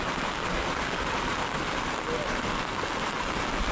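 Steady rain falling, an even hiss with no pauses.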